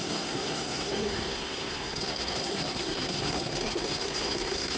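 Sony MDP-533D laserdisc player spinning up a disc to load it: a steady motor whine that rises a little in pitch, joined about two seconds in by a fast mechanical rattle. The noise comes from a player just refitted with a new KHS-130A optical pickup and belt, and the owner finds it a bit noisy as it gets going.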